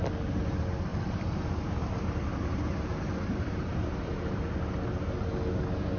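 A small motorboat's engine running steadily, a continuous low rumble with a steady hum, heard from on board.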